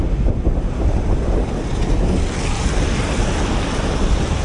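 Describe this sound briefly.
Wind buffeting the microphone of a moving bicycle, a steady heavy rumble.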